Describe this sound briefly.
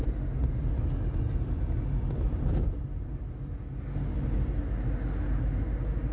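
Steady low rumble of engine and road noise heard inside the cabin of a moving car.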